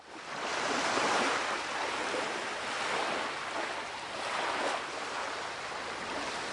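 Rushing water like surging waves, fading in over the first second, then swelling and easing a few times without any tone.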